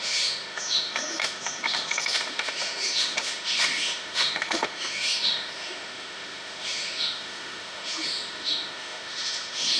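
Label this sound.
ding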